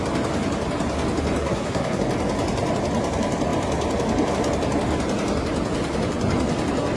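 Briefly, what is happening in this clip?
Polly M370 label finishing machine running at about 60 metres a minute: a steady, dense mechanical clatter from its rollers and die-cutting unit.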